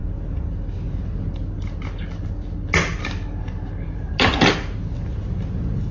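Nail clippers snipping a baby monkey's toenails: one sharp click about two and a half seconds in, then a quick double click about a second and a half later.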